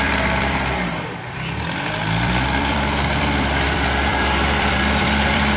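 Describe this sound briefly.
JCB backhoe loader's diesel engine working under load while the front loader bucket pushes and lifts brush and soil.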